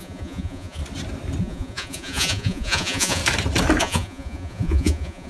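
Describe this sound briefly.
Scattered light clicks, taps and scuffling of one-month-old kittens at play, their paws and claws on a rug and hard floor, with a few louder bursts of scrabbling.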